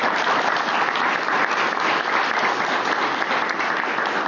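Audience applauding: many people clapping, dense and steady.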